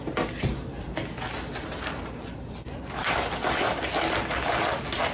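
Rustling and crinkling of fast-food packaging being handled and opened, with scattered clicks at first. The rustle grows thicker and busier about three seconds in.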